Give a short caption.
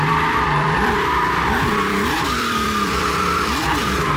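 Drift car heard from inside the cabin.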